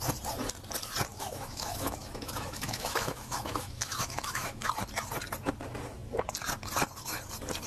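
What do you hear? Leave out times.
Close-miked metal spoon scraping through a block of soft, flavoured freezer frost, a dense crisp crackling that goes on without a break, with mouthfuls of the frost being bitten and crunched.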